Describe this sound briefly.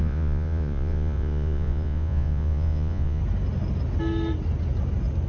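A road vehicle's engine drones steadily and loudly while driving.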